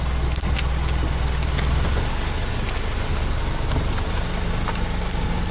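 Car engine and road noise inside the cabin: a steady low drone as the car slows, with scattered light clicks and rattles. The drone changes pitch about two seconds in, and the sound cuts off suddenly near the end.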